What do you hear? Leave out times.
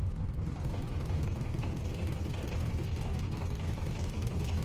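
Motorised river trawler's inboard engine running steadily under way: a loud, low, even throbbing.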